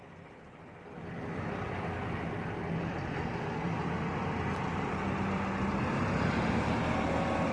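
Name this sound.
vehicle engine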